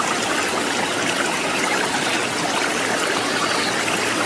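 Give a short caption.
A shallow river flowing steadily over rocks and boulders: a constant, even rush of running water.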